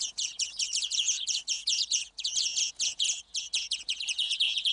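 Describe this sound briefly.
Small songbirds chirping and twittering rapidly and continuously.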